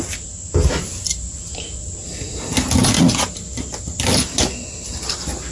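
Handling noise close to the microphone: a few short rustles and knocks, the loudest cluster about two and a half seconds in.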